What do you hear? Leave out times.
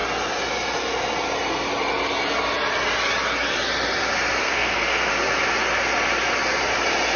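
Handheld hair dryer switched on and blowing a steady rush of air over wet acrylic paint on a canvas. Its tone swoops slowly a couple of times as it is moved.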